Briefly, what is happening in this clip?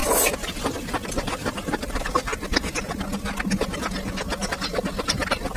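Close-miked eating sounds.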